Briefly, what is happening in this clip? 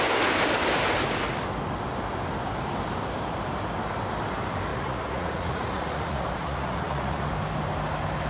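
Freight train of flatcars loaded with concrete railroad ties rolling past: a steady diesel locomotive drone and rolling rumble that builds.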